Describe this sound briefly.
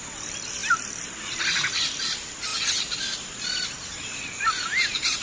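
Birds chirping in short rising calls over a steady high insect drone.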